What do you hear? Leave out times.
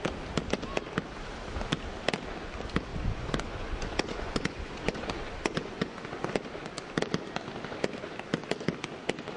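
Aerial fireworks display: a dense, continuous run of bangs and crackles from bursting shells.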